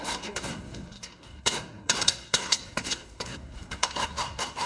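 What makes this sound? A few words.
hoof rasp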